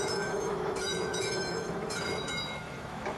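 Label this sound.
crossing bell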